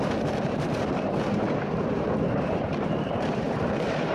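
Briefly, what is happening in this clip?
A dense New Year's fireworks barrage: an unbroken crackle of many firecrackers going off at once, with a few short whistles over it.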